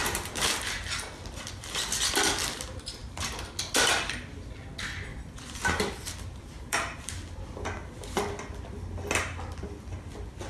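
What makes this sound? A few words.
shopping cart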